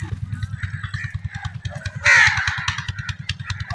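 Crows cawing, with one loud caw a little over two seconds in, over the steady, rapid low thudding of a belt-driven engine running.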